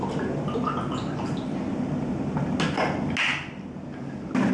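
Drinking from a plastic water bottle: faint small clicks and handling sounds, then a sharp, loud sound about three and a half seconds in, and another shortly before the end.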